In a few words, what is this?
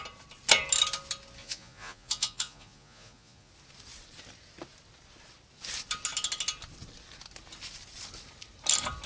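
ratchet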